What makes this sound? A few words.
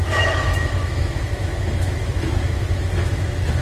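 rumble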